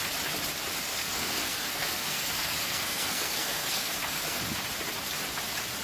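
Heavy rain mixed with hail pelting a wooden deck, a plastic tarp and the water of an inflatable paddling pool: a dense steady hiss with many small sharp ticks of hailstones striking.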